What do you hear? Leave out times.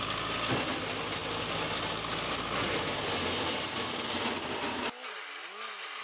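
LTZ T40 tractor's air-cooled diesel engine running under load while its tractor-driven flail mulcher shreds bushes: a steady, loud mechanical din over a low engine hum.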